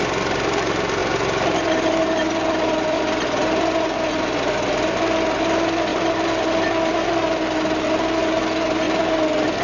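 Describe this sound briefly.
Small gasoline engine of a walk-behind chain trencher running steadily.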